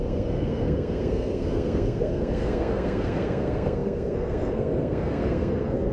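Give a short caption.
Loud, steady rush of wind buffeting the action camera's microphone at the high airspeed of a tandem paraglider's acro manoeuvres.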